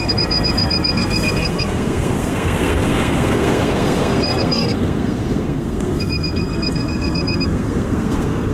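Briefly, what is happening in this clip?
Metal detector beeping as it is swept over a buried target: short high beeps, some single and some in quick trains, signalling coins in the sand. Underneath is a steady rush of surf and wind.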